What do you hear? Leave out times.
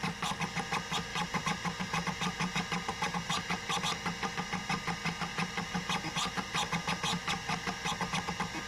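Hitachi DK505-2 26 MB stepper-motor hard drive seeking non-stop during a random-access benchmark.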